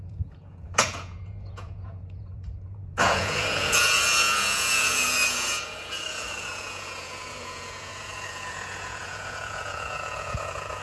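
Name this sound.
drop saw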